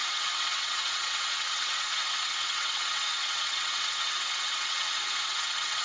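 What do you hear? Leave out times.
Live tool spindles of a Citizen L20 CNC Swiss-type lathe running at 3500 RPM: a steady high-pitched whir with a thin whine in it.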